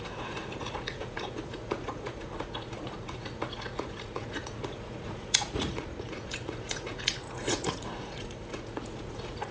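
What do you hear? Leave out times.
Close-up eating sounds of a person chewing and sucking in whole octopus tentacles: many short wet clicks and smacks.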